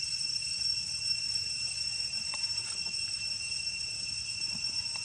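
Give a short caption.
Steady, high-pitched whine of cicadas holding two constant tones, over a steady low rumble.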